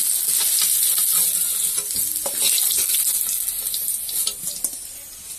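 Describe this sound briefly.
Potatoes sizzling in hot oil in a black kadai, with scattered clicks and scrapes of a spatula against the pan as the pieces are lifted out into a steel bowl.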